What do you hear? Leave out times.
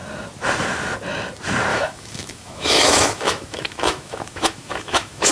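Close-miked eating sounds of spicy seafood ramen and kimchi: steady wet chewing with small crunches and clicks, broken by several loud slurps of noodles and broth.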